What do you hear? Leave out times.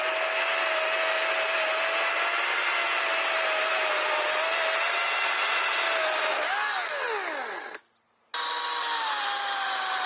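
EGO CS1400E 56-volt brushless battery chainsaw cutting through a six-inch log with a steady electric whine.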